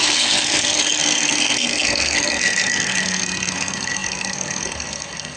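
Angle grinder with a hoof-trimming disc running free, off the hoof, its sound fading steadily away.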